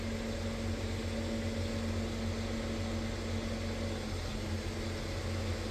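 Articulated dump truck's diesel engine and drivetrain running steadily as the truck drives forward in gear, heard from inside the cab: an even low drone with a constant tone riding on it.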